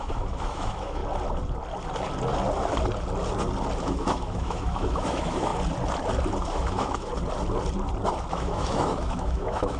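Water splashing and churning against a boat hull as a hooked shark thrashes at the surface, heard muffled, with a steady low rumble of wind on the microphone.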